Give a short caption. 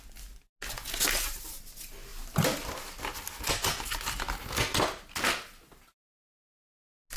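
Foil trading-card packs crinkling as they are handled and stacked, with a few sharp clicks.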